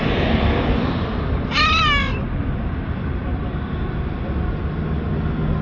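A white domestic cat gives one short meow, rising then falling in pitch, about one and a half seconds in, over steady low background noise.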